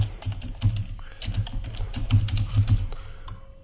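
Computer keyboard typing: a steady run of unevenly spaced key clicks.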